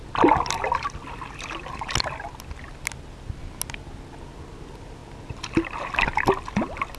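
Pool water splashing and lapping against an action camera held at the surface, with a sharp loud splash about half a second in. More splashing and sloshing comes near the end as the camera dips partly under the water.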